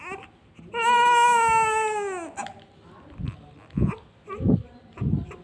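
A newborn baby crying: one long, loud wail about half a second in that drops in pitch as it ends. Then come a few soft, low thumps spaced about half a second apart.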